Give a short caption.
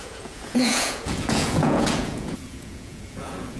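Short bursts of heavy, breathy exhalation with some voice in them, from people straining while arm wrestling.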